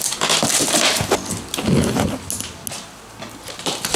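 Handling of a cardboard shipping box and its foam packing: a string of knocks, taps and scrapes, busiest in the first two seconds and sparser after.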